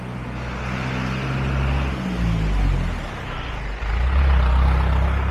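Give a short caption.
Motor vehicle engine running close by on the street.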